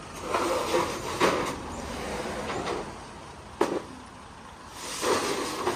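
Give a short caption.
A truck engine idling steadily.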